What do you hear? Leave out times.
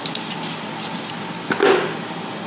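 Hands handling paper, a spiral-bound sketchbook and sticky notes: rustling.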